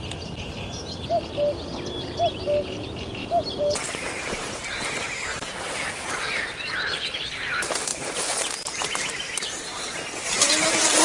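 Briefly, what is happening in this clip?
Birds calling in riverside woodland: a low two-note call.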